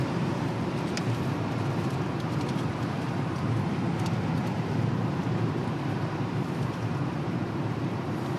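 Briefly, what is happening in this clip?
Steady road noise inside a moving car's cabin: the low hum of tyres and engine at highway speed.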